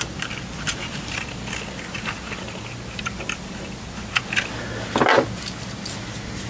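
Light clicks and small rattles from the opened Sony Walkman WM-FX50's plastic case, cassette mechanism and swung-up circuit board being handled in the fingers. There is a louder clack a little before five and a half seconds in.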